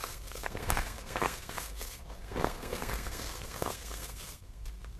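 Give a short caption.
Hands squeezing and crushing packed cornstarch and reformed gym chalk mixed with baking soda: repeated squeaky crunching and crumbling of the powder.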